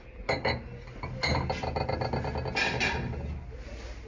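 Ceramic dishes being handled and set down on a wooden cabinet: a few light taps, then one sharp clink about one and a half seconds in that rings briefly, and a short scrape near three seconds.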